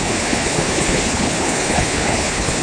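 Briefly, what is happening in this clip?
River in flood rushing fast over and around a bridge, a steady unbroken noise of fast-moving water.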